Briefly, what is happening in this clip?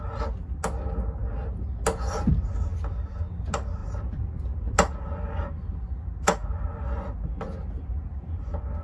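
A hand tap in a T-handle tap wrench cutting threads into a tie rod held in a vise. Sharp, irregular clicks and ticks come as the tap is turned, over a steady low hum.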